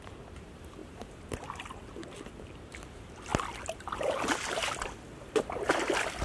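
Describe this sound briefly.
Water splashing and sloshing in a shallow stream.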